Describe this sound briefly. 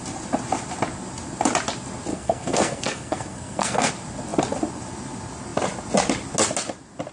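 Irregular crunching and crackling clicks of a plastic bottle being chewed and pushed about by a Labrador puppy, coming in uneven clusters with short gaps.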